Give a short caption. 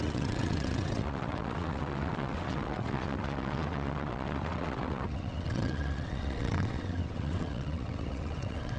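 Motorcycle engine running under way, with steady road and wind noise.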